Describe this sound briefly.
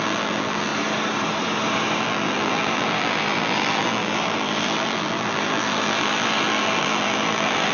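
MAPP gas torch burning with a steady hiss, its flame held on a cast steel axle differential housing to post-heat it after welding so it cools evenly and does not crack.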